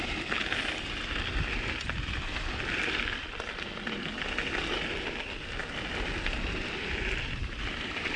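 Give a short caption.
Mountain bike riding down a trail, heard through a chest-mounted GoPro: tyres rolling over the dirt and wind rushing over the microphone.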